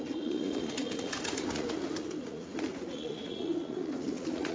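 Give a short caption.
A loft full of domestic pigeons cooing continuously, many coos overlapping into one unbroken low sound, with scattered sharp clicks.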